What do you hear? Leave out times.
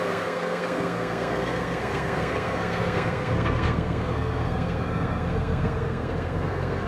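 Kubota M6040SU tractor's four-cylinder diesel engine working under load, its pitch dipping and rising several times as it drags a rotary tiller through flooded mud, with the sloshing of churned mud and water under it. The sound changes abruptly a few times.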